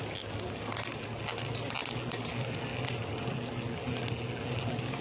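Handling noise from clothing rubbing and scraping on the camera's microphone during a bicycle ride: scattered crackles, loudest about two seconds in, over a steady low hum.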